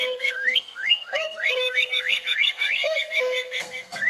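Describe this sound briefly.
A layered chorus of bird calls.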